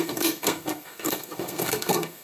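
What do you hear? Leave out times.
Irregular plastic clicks and taps from a Rainbow Loom's clear plastic peg board being shifted and pushed straight on a glass tabletop.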